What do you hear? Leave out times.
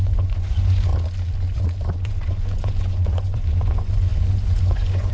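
Steady heavy low rumble of wind and ride vibration on a handlebar-mounted camera's microphone as a bicycle rolls over a dirt trail, with frequent small clicks and rattles from bumps in the track.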